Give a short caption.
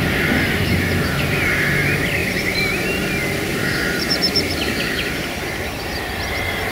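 Birds chirping and singing over steady outdoor background noise.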